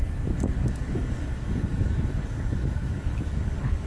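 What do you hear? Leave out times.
Wind rushing over the microphone.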